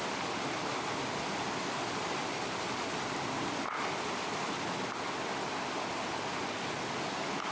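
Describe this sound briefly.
Small waterfall tumbling over stepped rock ledges into a pool: a steady, loud rush of falling water.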